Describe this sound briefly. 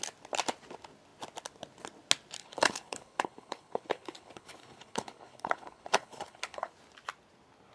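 Plastic packaging crinkling and rustling as a small cardboard box and wires are handled, with many short clicks.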